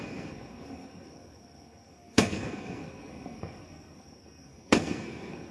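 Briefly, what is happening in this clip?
Aerial firework shells bursting.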